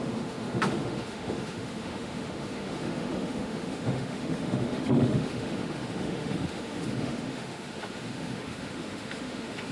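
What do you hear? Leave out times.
Steady rain falling during a thunderstorm.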